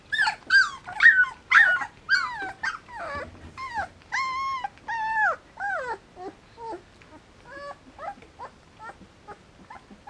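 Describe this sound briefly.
Samoyed whimpering and whining.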